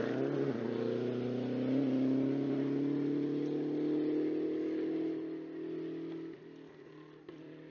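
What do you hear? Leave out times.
A historic rally car at full speed on a gravel stage approaches and passes.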